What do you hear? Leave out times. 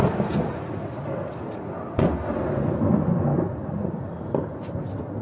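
Rolling rumble of a distant blast fading away.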